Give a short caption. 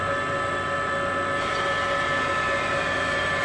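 Fryer ET21 CNC lathe powered up, a steady machine hum and whine made of several held tones over an even whir.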